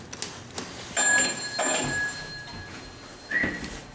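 Elevator arrival bell striking twice, about two-thirds of a second apart, each strike ringing on and fading. Near the end comes a short sliding sound as the hydraulic elevator's doors start to open.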